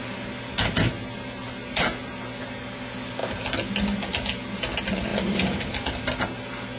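Typing on a computer keyboard: a few sharp clicks about one and two seconds in, then a run of lighter, irregular key taps.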